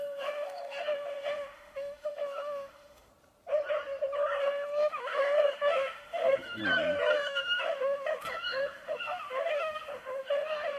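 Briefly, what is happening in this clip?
A pack of young beagles in full cry, many overlapping voices baying as they run a rabbit's scent.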